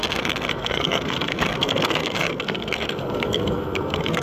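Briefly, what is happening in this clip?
Wind rushing and buffeting over the microphone of a camera on a moving bicycle, with tyre and road rumble underneath.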